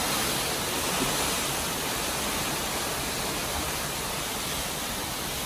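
Steady rush of seawater foaming along the hull of a moving ship, mixed with wind buffeting the microphone.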